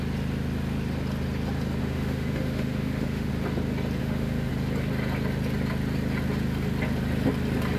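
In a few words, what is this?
lawn tractor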